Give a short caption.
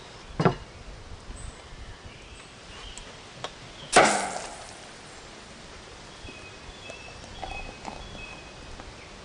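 Fork and knife clinking and knocking on a ceramic plate while roast duck is cut, with scattered sharp clicks.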